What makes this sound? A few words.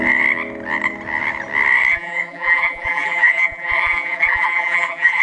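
frog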